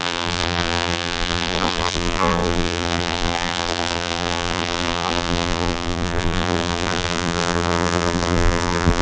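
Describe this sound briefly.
Outdoor noise from a mountain-bike ride through rough terrain.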